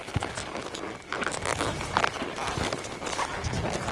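A cutting horse's hooves scuffing and stepping through soft, deep arena dirt, with irregular rustling of the rider's clothing and tack as the horse moves.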